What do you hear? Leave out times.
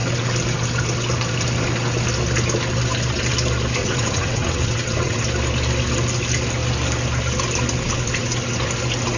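Small pond fountain splashing steadily, its jet of water falling back onto the pond surface.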